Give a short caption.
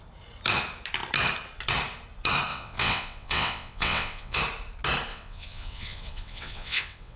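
Hand hammer and chisel chopping old bricks and mortar out.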